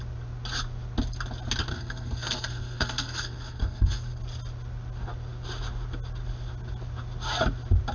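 Clear plastic shrink wrap being torn and peeled off a cardboard trading-card box, crinkling in short bursts. Two heavier knocks, about three and a half seconds in and near the end, come from the box knocking on the table.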